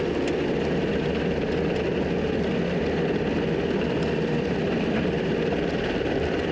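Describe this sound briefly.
Takeuchi TL250 compact track loader's diesel engine running steadily under load, driving a hydraulic brush cutter through wet grass and brush.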